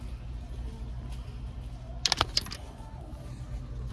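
Steady low background rumble of a large store, with a short cluster of sharp clicks a little past halfway.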